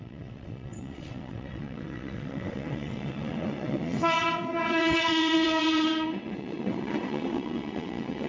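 KRL Commuter Line JR 205-series electric train approaching, its running noise growing louder, then sounding its horn in one steady blast of about two seconds midway before rumbling past on the rails.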